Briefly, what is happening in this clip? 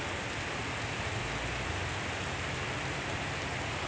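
Heavy downpour: a steady, loud hiss of rain pouring down onto the road and trees.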